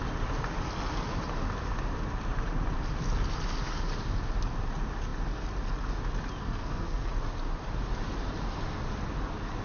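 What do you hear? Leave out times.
Road noise from a moving car.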